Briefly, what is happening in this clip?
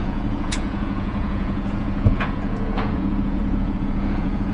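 Peterbilt 389 semi truck's diesel engine running steadily at low speed, a constant low drone.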